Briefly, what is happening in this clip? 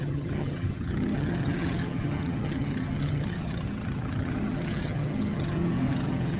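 ATV (quad bike) engine under way, its revs rising and falling with the throttle as it drives along dirt tracks.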